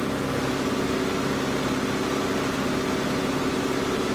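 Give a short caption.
Light propeller airplane's piston engine and propeller droning steadily in cruise, heard inside the cabin, with a constant low hum.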